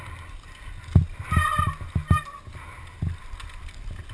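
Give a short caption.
Mountain bike descending a rough dirt trail at speed, heard from a helmet-mounted camera: the frame and parts rattle and knock over bumps, with surges of low rumble from tyres and rushing air. Sharp knocks stand out.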